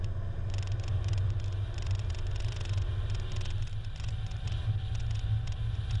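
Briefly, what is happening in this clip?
Car driving at steady speed: a strong low engine and tyre rumble, with frequent small clicks from the road surface.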